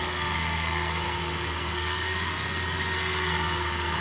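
Benchtop wood lathe running at a steady speed, its motor giving a steady whir with a thin high whine.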